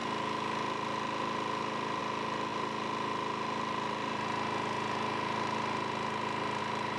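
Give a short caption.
Craftsman push mower's small single-cylinder engine running steadily at a constant speed, its oil half replaced with Dura Lube; the engine has a knock and low compression.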